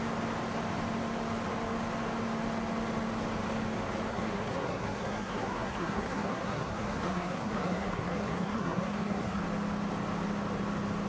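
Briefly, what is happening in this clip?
Detroit Diesel 6-71 two-stroke inline-six in a Seagrave fire engine, running steadily under way and heard from inside the cab.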